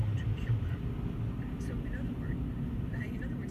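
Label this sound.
car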